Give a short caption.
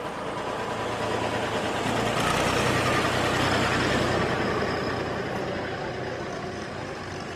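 Tractor engines running as tractors drive past one after another.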